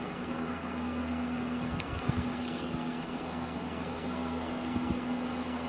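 Car running, a steady engine and road hum with a constant low tone, heard from inside the car, with a few low thumps about one and a half seconds in.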